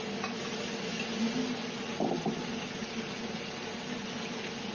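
Potatoes frying in lard sizzling steadily in a pan, under the steady hum of a kitchen range hood.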